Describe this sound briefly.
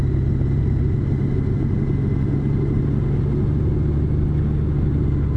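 Large motorcycle's engine running steadily while riding.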